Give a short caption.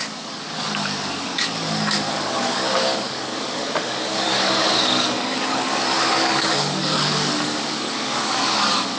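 A few short, sharp knocks and taps as hardwood boards are handled, over the changing engine hum of a passing motor vehicle.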